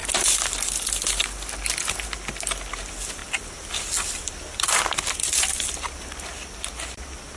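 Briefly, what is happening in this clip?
Rotten, crumbly wood crackling and breaking apart as a hand pulls pieces off a decayed log, in irregular bursts.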